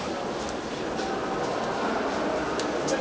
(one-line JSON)
{"title": "Platz der Republik, Berlin, Germany - Bundestag Dome", "date": "2013-10-06 18:48:00", "latitude": "52.52", "longitude": "13.38", "altitude": "46", "timezone": "Europe/Berlin"}